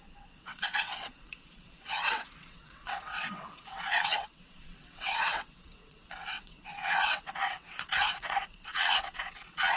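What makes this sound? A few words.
scraping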